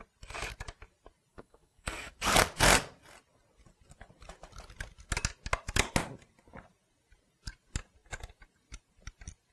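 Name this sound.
hand tools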